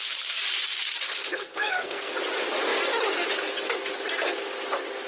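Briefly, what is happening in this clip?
Audience applauding.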